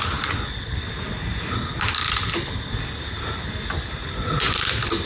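Three short bursts of rapid mechanical clicking, each under a second long and about two seconds apart.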